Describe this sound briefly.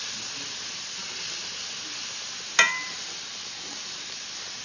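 Yellow squash and onions sizzling as they fry in a cast iron skillet, while a utensil scrapes and knocks against the pan in sharp, ringing strikes.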